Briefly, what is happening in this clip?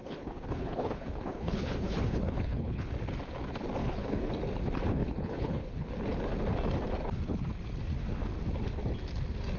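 Wind rushing over the microphone of a camera on a moving mountain bike, with rolling noise from the ride underneath.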